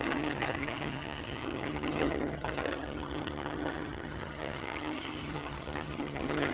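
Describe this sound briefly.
Mountain bike on 2.10-inch knobby tyres riding over rocky, sandy trail: a steady rolling noise with constant crunching, clicks and rattles from the tyres and bike over stones.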